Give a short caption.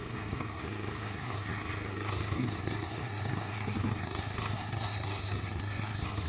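Preet 4549 tractor's diesel engine running steadily while pulling a spring-tine cultivator.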